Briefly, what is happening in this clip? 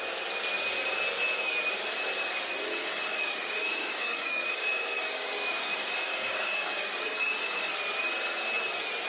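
Old Phonola electric floor polisher running steadily, its hard-bristle brushes spinning on a waxed marble floor to spread the wax evenly. The motor gives a high whine that wavers slightly in pitch as the machine is pushed around.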